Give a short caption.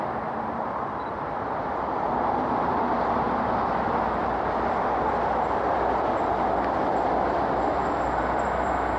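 V/Line N class diesel locomotive hauling a passenger train rolls past.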